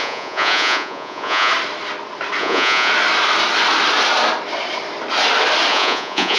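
Paintbrush scrubbing liquid waterproofing membrane onto tile backer board. It goes in short strokes about a second apart, then a longer stretch of continuous brushing in the middle, then two louder strokes near the end.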